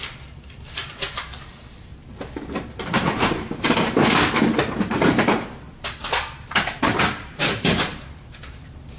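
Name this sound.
handling noise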